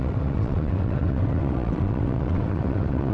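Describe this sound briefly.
Steady road and engine noise inside a car's cabin moving at motorway speed, mostly low rumble from tyres on asphalt.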